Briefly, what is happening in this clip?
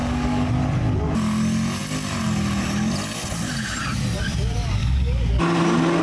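A series of short clips of drag-racing street cars at the strip: engines revving and pulling away hard, pitch climbing and dipping, with tire squeal, each clip cut off abruptly by the next.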